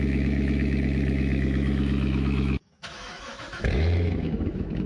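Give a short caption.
Cold start of a C7 Corvette V8 through an AWE Touring Edition axle-back and X-pipe exhaust.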